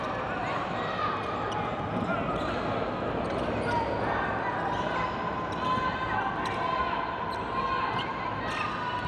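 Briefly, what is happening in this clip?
Basketball being dribbled and bounced on a hardwood gym floor during play, with players' voices calling out across an echoing hall.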